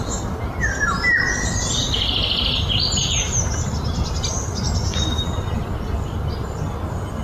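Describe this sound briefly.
Birds chirping and calling.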